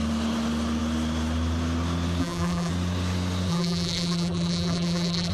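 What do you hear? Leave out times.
Twin Rolls-Royce Turbomeca Adour turbofans of SEPECAT Jaguar jets running on the ground as they start up, with a loud whine rising slowly in pitch over the deep engine hum.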